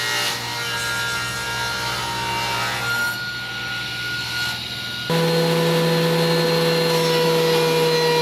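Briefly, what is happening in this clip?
A table saw ripping hard maple.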